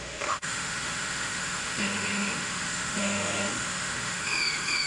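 CO2 laser engraver with a rotary attachment cutting a small test square into a wooden rolling pin. A steady hiss runs throughout, with motor whine in two short runs about a second apart as the head and rotary move, and three short falling chirps near the end.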